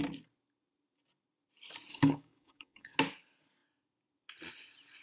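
A person's short gasps and throat noises right after a gulp of drink, a sharp knock about three seconds in, and a longer hissing breath near the end.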